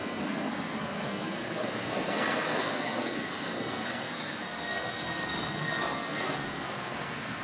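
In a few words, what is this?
jet airliner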